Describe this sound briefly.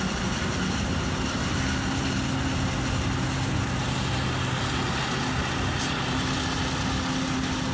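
Claas self-propelled forage harvester and New Holland tractor running together at working speed while chopping maize, a loud, steady machine drone with a constant low hum.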